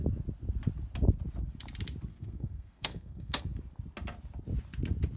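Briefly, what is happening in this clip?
A socket ratchet clicking in irregular runs as the wheel bolts are wound in and tightened on a refitted front wheel, over a low rumble.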